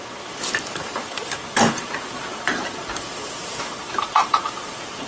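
A few light, separate clicks and taps of small metal hardware being handled, such as a terminal bolt and washers turned in the fingers and set down. The loudest click comes a little over one and a half seconds in.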